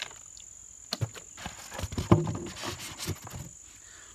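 A run of irregular knocks and rustles, loudest about two seconds in, over a steady high insect buzz.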